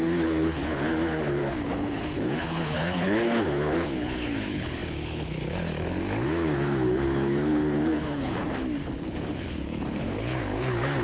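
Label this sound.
dirt bike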